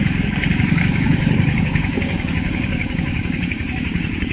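A small engine running steadily in the background, a low even rumble of fast pulses that eases slightly toward the end.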